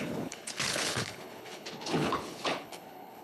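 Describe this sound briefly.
Kitchen clatter: a series of sharp knocks and clicks as food containers are handled and set down on a wooden counter.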